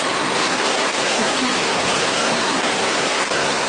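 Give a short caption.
Steady hiss with faint rustling and a few light cracks of dry sticks and leaves being laid onto a pile of firewood.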